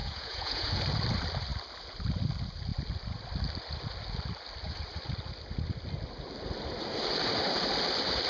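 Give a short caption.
Small waves lapping and splashing over stones at the water's edge, with wind buffeting the microphone.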